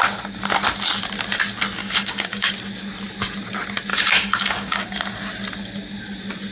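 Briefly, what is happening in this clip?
A die-cast toy car's plastic blister pack and cardboard backing card being torn open by hand.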